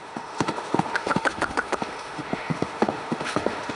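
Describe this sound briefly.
Hoofbeats of a loose horse cantering on a sand arena.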